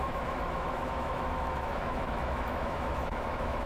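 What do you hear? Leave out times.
Scania OmniCity single-deck bus driving at a steady speed, heard from inside the rear saloon. The engine and driveline run with a steady whine over the low rumble of the road and tyres.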